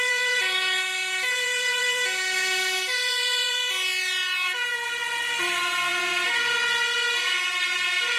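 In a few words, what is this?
fire engine siren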